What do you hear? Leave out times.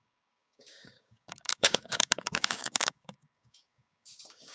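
A box of hockey cards being opened and its card packs handled: plastic and cardboard packaging crinkling and tearing.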